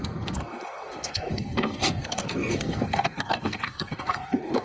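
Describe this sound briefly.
Quick metallic clicks and clinks of wrenches and a cordless ratchet being handled at a truck's brake master cylinder, sped up.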